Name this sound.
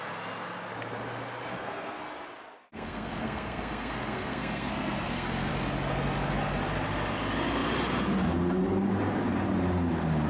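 car engine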